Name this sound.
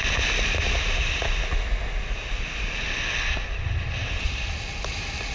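wind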